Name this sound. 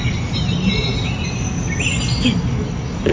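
birds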